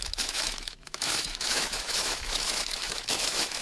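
Plastic LEGO minifigure blind-bag packets crinkling and rustling in irregular bursts as a hand rummages through a wire bin of them.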